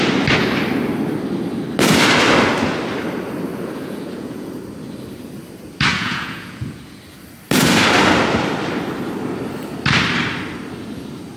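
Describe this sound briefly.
Aerial fireworks bursting overhead.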